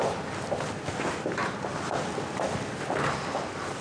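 Footsteps of a person walking at an even pace, about two steps a second, fairly quiet.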